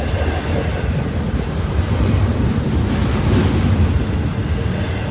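Double-stack intermodal freight train's container cars rolling past close by: a steady rumble of wheels on the rails that swells slightly about two and a half to three and a half seconds in.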